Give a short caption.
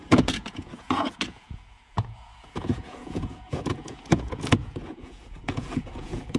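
A plastic cabin air filter being pried and worked out of its housing behind the glove box with a small screwdriver: irregular plastic clicks, knocks and scrapes, with a few louder snaps.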